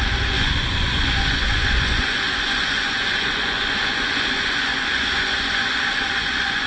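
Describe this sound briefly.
Steady ride noise of a Honda SH150i scooter on the move.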